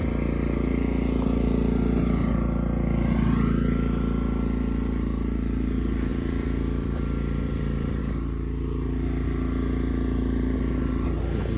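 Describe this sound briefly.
An engine running steadily, its pitch shifting slightly a couple of times.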